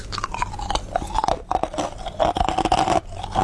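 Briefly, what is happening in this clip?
A person biting and chewing pieces of white ice in the mouth.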